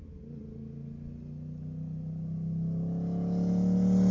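A vehicle engine running at a steady pitch and growing steadily louder, with a rising hiss joining it near the end.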